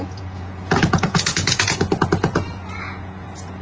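A rapid run of about a dozen and a half sharp taps or clicks, about ten a second, lasting under two seconds.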